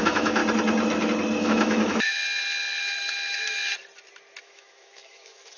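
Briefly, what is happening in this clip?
Bench drill press motor running steadily while its bit cuts holes through a metal plate, heard in several short takes that start and stop abruptly.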